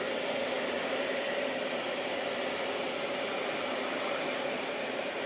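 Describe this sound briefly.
Hair dryer switched on right away and running steadily, a loud even rush of air with a motor hum, blowing hot air onto a TV's power supply board. This is the heating stage of a thermal-shock test to find which electrolytic capacitor is failing.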